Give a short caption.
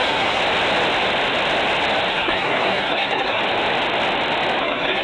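Heavy hail falling on parked cars and pavement: a loud, steady wash of countless tiny impacts.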